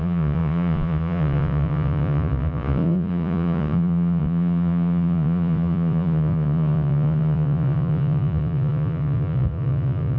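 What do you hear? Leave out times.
Exhaust note of a VW Golf 5 GTI's 2.0-litre turbocharged four-cylinder through a custom 3-inch (76 mm) stainless-steel exhaust with a sports catalytic converter, heard at the tailpipe while driving.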